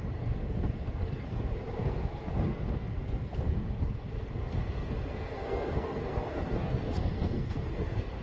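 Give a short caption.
Express passenger train running at speed, heard from beside the coach: a steady rumble of wheels on rails, with clickety-clack over the rail joints.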